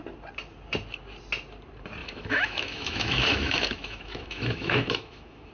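Cardboard box and plastic packaging rustling and scraping as toy parts are pulled out. A few light knocks come first, then louder crinkling and rustling in the second half.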